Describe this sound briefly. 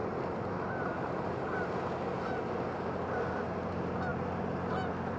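Great Lakes freighter's diesel engines running with a steady low drone as it passes.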